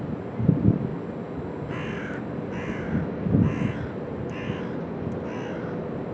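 A crow cawing five times, about a second apart, over the low rumble of passenger coaches rolling away over the points, with two heavier low thuds from the wheels.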